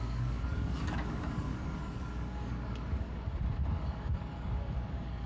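Fendt 720 Vario tractor's diesel engine running under way with a steady low rumble and a faint high whine. A few short clunks come from the raised reversible plough, one about half a second in and another past the middle.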